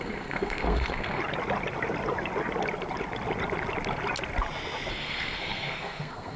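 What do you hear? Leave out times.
Scuba regulator breathing heard underwater.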